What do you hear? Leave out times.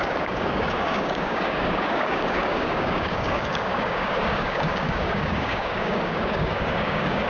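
Water splashing and lapping around a sea kayak under way, with wind buffeting the microphone. A steady hiss throughout, with scattered sharp ticks of water or paddle.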